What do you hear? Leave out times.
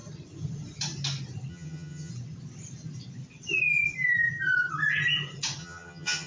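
Caged white-rumped shama singing.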